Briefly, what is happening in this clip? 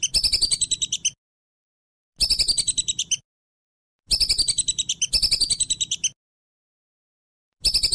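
Whistling duck (belibis) calls.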